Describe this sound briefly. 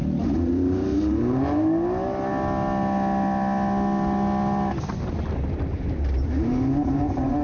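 Can-Am Maverick X3's turbocharged three-cylinder engine heard from inside the cockpit.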